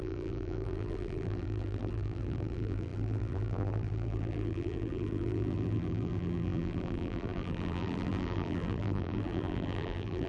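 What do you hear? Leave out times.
Kawasaki KLX140R L dirt bike's single-cylinder four-stroke engine running under way with the throttle worked.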